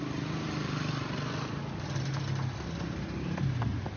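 A small engine running close by over street traffic noise, its pitch shifting up and down.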